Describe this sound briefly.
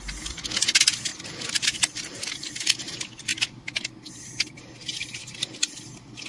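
Plastic parts and joints of a Transformers Autobot JP12 action figure clicking and rattling at irregular intervals as it is twisted by hand from Jeep into robot mode.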